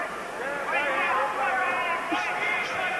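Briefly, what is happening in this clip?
Arena crowd shouting and cheering at a boxing bout, many voices overlapping at a steady level.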